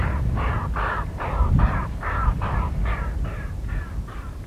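Exhaust beats of an SY-class steam locomotive working a train, heard from afar as a steady, even chuff at about three beats a second that fades near the end.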